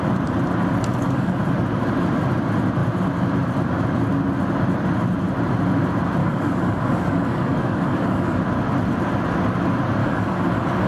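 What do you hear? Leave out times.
Steady road and engine noise of a car cruising through a long highway tunnel, heard from inside the cabin: an even rumble with a faint steady tone.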